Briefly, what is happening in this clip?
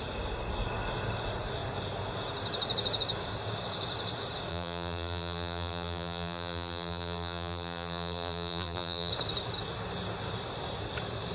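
Crickets (Gryllidae) chirping: a steady, high-pitched chorus.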